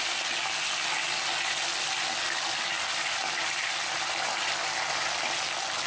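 Whole shorputi fish shallow-frying in hot oil in a wok, a steady sizzling hiss with scattered small crackles.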